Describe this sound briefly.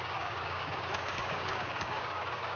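Armoured personnel carrier's engine running amid a dense din.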